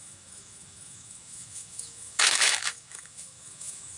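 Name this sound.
insects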